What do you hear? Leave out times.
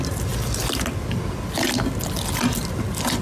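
Hands squeezing and kneading blue clear slime mixed with foam beads, giving irregular crunchy crackles and pops.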